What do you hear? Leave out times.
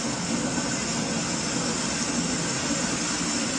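Dance performance soundtrack played loudly through theatre speakers: a steady rushing noise with a low pulse beneath it.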